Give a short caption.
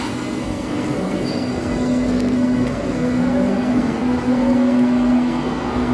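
Berlin U-Bahn H-series metro train pulling out of the station, its traction motors whining in several tones that rise steadily in pitch as it accelerates, over the rumble of the wheels on the rails.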